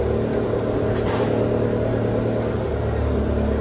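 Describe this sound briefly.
Steady engine hum of a vehicle running close by on a city street.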